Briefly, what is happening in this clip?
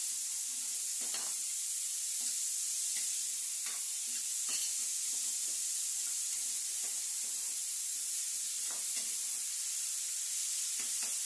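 Chopped onion and green chillies sizzling in hot oil in a metal kadhai, with a metal ladle scraping and stirring them in irregular strokes over the steady hiss of the frying.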